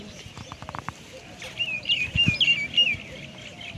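A bird calling in a quick run of short, warbling high notes for about a second and a half, starting a little under two seconds in.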